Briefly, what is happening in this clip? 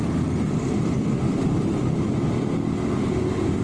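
Motorcycle engines running on the move.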